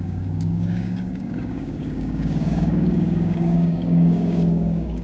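A motor vehicle's engine running nearby, growing louder over a few seconds and fading away near the end, as a vehicle passes by.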